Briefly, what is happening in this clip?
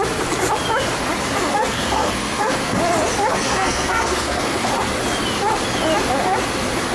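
Newborn puppies squeaking and whimpering while they nurse, many short, high, irregular squeaks overlapping.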